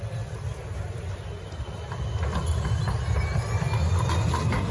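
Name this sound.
tram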